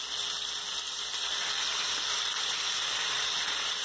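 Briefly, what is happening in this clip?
Chicken breast fillets sizzling steadily in hot oil in a nonstick frying pan as they are laid in with metal tongs.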